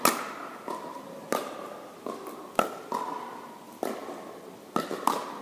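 Pickleball paddles striking the hollow plastic ball: about six sharp pops roughly a second apart, two close together near the end, each ringing on in the echo of a large hall.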